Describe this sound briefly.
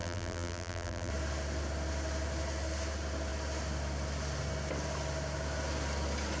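CAT 305.5E2 mini excavator's diesel engine running steadily under digging load as the bucket cuts into a dirt-and-rock bank, with scattered sharp knocks and scrapes of the bucket on stones.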